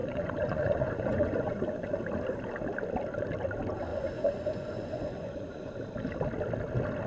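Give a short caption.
Muffled underwater noise through a dive camera housing.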